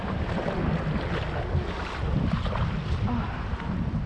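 Wind buffeting the microphone over the wash of shallow seawater lapping around someone standing in it.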